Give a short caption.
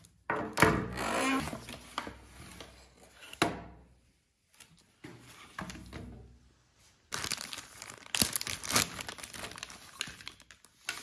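Clear plastic zip bags crinkling and rustling in bursts as they are handled and opened, with a few sharp thunks.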